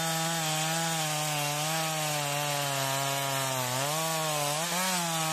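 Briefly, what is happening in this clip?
Husqvarna 372XP two-stroke chainsaw bucking an oak log: engine held at full throttle under load, its pitch wavering as the chain bites into the wood.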